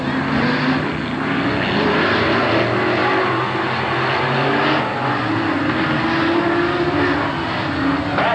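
Dirt-track late model race cars' V8 engines running as the field circles the oval, several engines at once, their pitch rising and falling as they pass and work the throttle.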